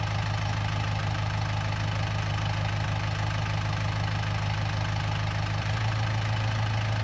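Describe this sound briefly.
Kubota tractor's diesel engine running steadily, driving a PTO post-hole auger boring into the ground.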